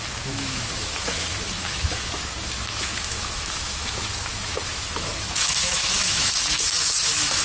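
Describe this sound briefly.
Sliced sausage and onions frying in a pan over a wood fire.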